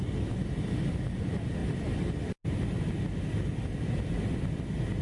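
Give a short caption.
Airbus A320 cabin noise in flight: the steady, deep roar of the engines and airflow heard from a seat behind the wing.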